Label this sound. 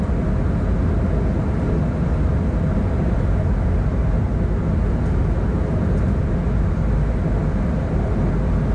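electric train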